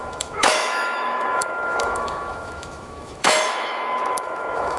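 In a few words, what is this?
pistol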